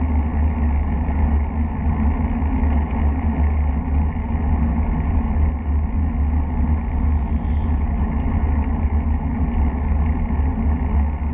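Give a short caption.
Steady heavy wind rumble on the microphone of a moving bike, with tyre and road noise underneath and a few faint clicks.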